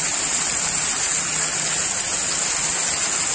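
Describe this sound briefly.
Rows of fountain jets spraying and splashing back into a long pool: a steady hiss and patter of falling water.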